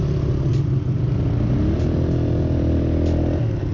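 Quad ATV engine running close up on a dirt trail, revving higher about one and a half seconds in, holding there, then easing off near the end. A few sharp clicks are heard over it.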